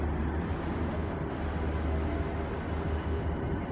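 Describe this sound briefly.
Ford Transit ambulance on an emergency run, its siren sounding steadily as it drives past, over the noise of engine and traffic.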